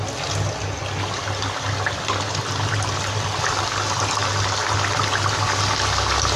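Hot oil sizzling and bubbling around rice-flour chakli (murukku) spirals deep-frying in a kadai, growing gradually louder, with a few small ticks near the end.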